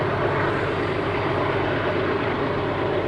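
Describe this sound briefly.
Southern Pacific diesel freight locomotives working upgrade, a continuous engine drone with a steady whine, fading slowly as the train pulls away.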